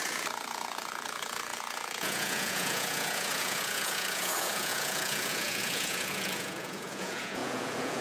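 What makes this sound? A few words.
machinery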